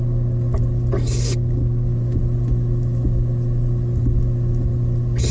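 Two short, high hissing calls from barn owl chicks, the snoring hiss nestlings give when begging: one about a second in and one near the end. Under them run a steady low electrical hum and faint scattered taps and ticks from the nest.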